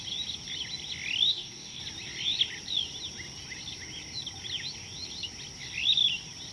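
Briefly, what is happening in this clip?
Many small birds chirping and twittering in a dense, continuous chorus of short high calls, over a steady high insect-like drone. The sound drops out briefly a few times.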